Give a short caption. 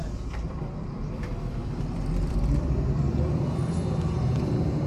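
Diesel engine of a MAZ-103 city bus heard from inside the cabin, running steadily.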